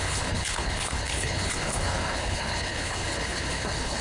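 A deck of cards being handled and one card drawn out: several light, sharp clicks and flicks in the first half, then quieter handling, over a steady low hum.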